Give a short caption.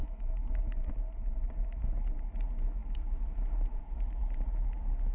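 Loud, steady wind buffeting on a handlebar-mounted camera on a road bike riding at speed, over the hiss of the tyres on a wet road, with frequent small clicks and knocks.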